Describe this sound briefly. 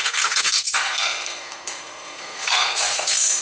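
Hand tools and loose metal parts clinking and knocking as parts are taken off a van's front end.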